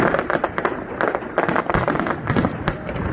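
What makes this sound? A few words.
fireworks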